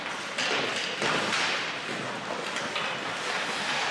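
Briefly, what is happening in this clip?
Ice hockey skate blades scraping and carving across rink ice in repeated swells of hiss, with knocks of sticks and the puck. Heard in the open, echoing space of an ice rink.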